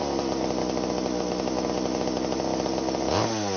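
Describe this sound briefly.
McCulloch 790 saw's MC101 two-stroke engine running fast with no true idle.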